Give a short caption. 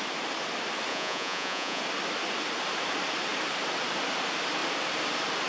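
Steady, even rushing background noise outdoors.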